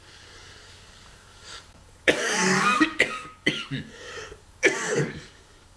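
A man coughing into his fist, a bout of several coughs starting a bit over two seconds in, from an illness he is still getting over.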